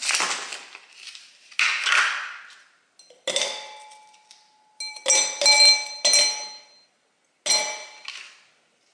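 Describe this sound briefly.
A stemmed wine glass and a glass bottle knocking and clinking on a stone worktop, several sharp strikes with a brief ringing tone.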